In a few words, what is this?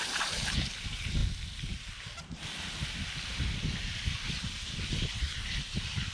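garden hose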